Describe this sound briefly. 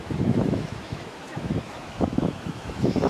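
Wind gusting across a phone's microphone in rough, uneven bursts, with surf washing in behind.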